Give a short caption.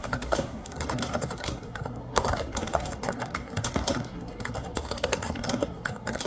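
Steady fast typing on a Topre Realforce R2 PFU Limited Edition keyboard with silenced 45g Topre switches (rubber domes over springs).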